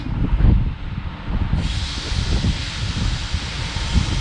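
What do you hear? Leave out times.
Diesel engine of a Grove mobile crane running as the crane creeps forward.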